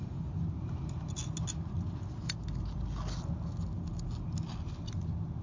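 Small metal clicks and clinks from handling a screw and the sheet-metal bracket of a furnace hot-surface igniter, with one sharp click about two and a half seconds in. A steady low hum runs underneath.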